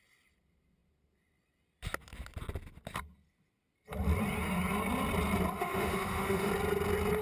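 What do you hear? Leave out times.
Traxxas Slash RC car running on asphalt, heard from a camera mounted on the car: its motor and gears whine, rising and falling with the throttle, over a rough low rumble.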